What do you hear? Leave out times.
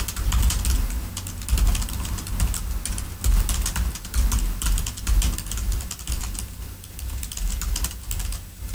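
Computer keyboard typing in quick, uneven runs of keystrokes, faint throughout.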